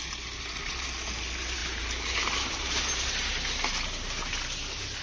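Mahindra Bolero 4x4 pickup's diesel engine running as it drives slowly past on a muddy track. It grows louder towards the middle and fades near the end.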